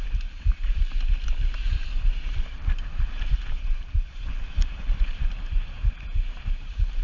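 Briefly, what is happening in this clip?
Wind buffeting the chest-mounted action camera's microphone as a downhill mountain bike descends fast over a gravel trail, with tyres crunching on loose gravel and short rattling clicks from the bike.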